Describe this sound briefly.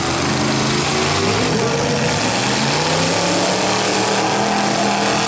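Demolition derby cars' engines revving hard, several at once, their pitch climbing and falling again and again as they accelerate across the arena.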